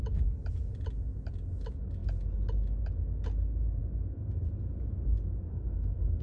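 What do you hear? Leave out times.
Steady low rumble of a car's engine and tyres heard from inside the moving car.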